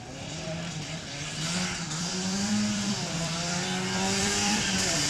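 Trabant's two-cylinder two-stroke engine revving hard on the slalom course, its pitch rising and dipping briefly twice, getting louder as the car approaches.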